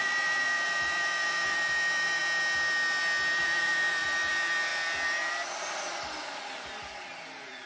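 Electric router running at full speed with a steady high whine, its bit cutting a groove into a Corian countertop along a crack. About five and a half seconds in it is switched off, and the whine falls in pitch and fades as the motor spins down.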